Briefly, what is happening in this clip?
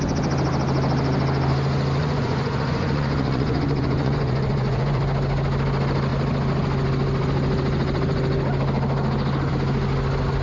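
Small helicopter running loud and continuous, with a deep pulsing rotor beat.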